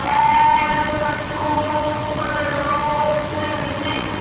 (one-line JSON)
{"title": "Mortsel, Mortsel, België - Scrap & Metal Buyers", "date": "2013-05-01 14:00:00", "description": "Scrap & Metal Buyers driving street to street", "latitude": "51.16", "longitude": "4.47", "altitude": "18", "timezone": "Europe/Brussels"}